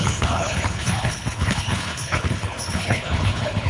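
Many basketballs being dribbled at once on a hardwood gym floor: a dense, irregular patter of overlapping bounces, several a second.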